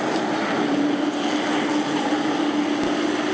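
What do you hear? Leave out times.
A pack of Super Pro race trucks running at racing speed on a short oval. Their engines make a steady, dense drone whose pitch rises and falls as the trucks accelerate through the turns and pass by.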